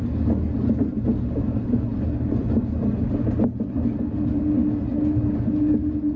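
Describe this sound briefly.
Shonan Monorail 5600-series suspended monorail car running, heard from inside the front of the car: a steady low rumble from the rubber-tyred running gear.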